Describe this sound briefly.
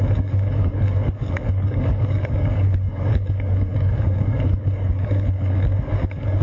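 Steady low rumble of wind and road vibration picked up through a seat-post-mounted GoPro Hero 2 as the bicycle rolls along a concrete path, with many small knocks running through it.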